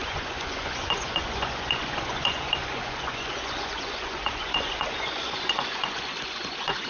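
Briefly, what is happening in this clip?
Stone pestle striking a stone mortar while pounding chillies and aromatics into rendang spice paste.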